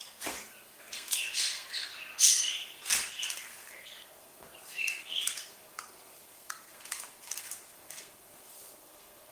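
Paper baking cups crinkling as they are handled and set down on a metal baking tray, with two sharp knocks, about half a second in and about two and a half seconds in, and a few light ticks later on.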